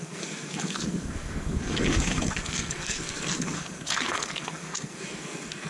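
Water sloshing and lapping in a shallow rock pool as hands grip and shift a submerged stone among kelp, with a low rumble of moving water and a few short sharp clicks.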